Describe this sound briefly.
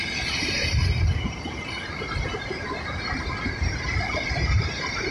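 Ocean surf breaking and washing up a sandy beach.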